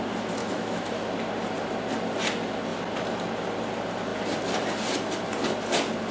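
Foam packing inserts being pulled out of a cardboard box: soft scrapes and rustles of foam against foam and cardboard, a few short sharper scuffs, over a steady background hiss.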